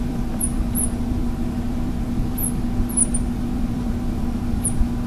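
Steady low rumble of room noise with a constant hum, and a few faint, brief high squeaks from a marker writing on a glass lightboard.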